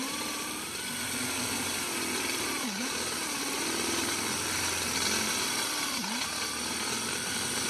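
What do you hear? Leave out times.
Electric drill turning a step drill bit through stainless steel.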